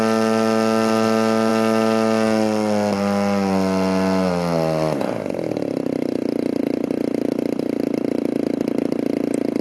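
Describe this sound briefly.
Large radio-control aerobatic model airplane's engine idling on the ground.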